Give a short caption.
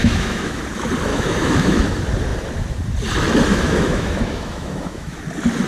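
Small waves washing up a pebble beach.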